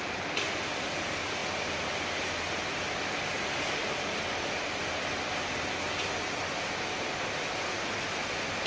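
Steady rushing noise and hum of textile dyeing machinery in a yarn dye house, with a few faint clicks: one about half a second in, one around the middle, and one near the end.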